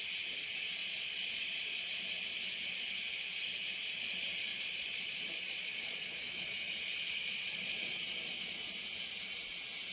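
Steady, high-pitched, fast-pulsing chorus of insects, cricket-like, keeping an even level throughout.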